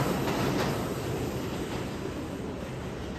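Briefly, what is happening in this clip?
A New York City subway train of R142-series cars pulls out and accelerates away: a steady low motor hum over rumbling wheels.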